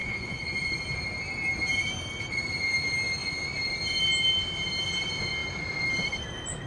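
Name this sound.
train wheels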